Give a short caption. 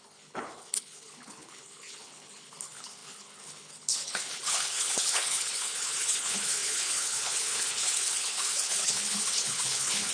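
Water splashing steadily as a bell-shaped sheet from a homemade fountain nozzle, pumped by a 775 DC motor, falls back onto a pond's surface.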